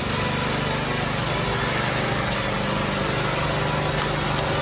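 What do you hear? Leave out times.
Masport petrol rotary push lawn mower running steadily as it is pushed across grass, with a few sharp clicks.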